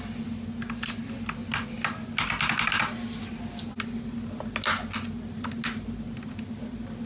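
Keys of an Akko 3098 mechanical keyboard with Akko CS Ocean Blue tactile switches clicking under the fingers: a few single presses, a quick run of presses about two seconds in, then a few louder, sharper plastic clacks about four and a half to five and a half seconds in.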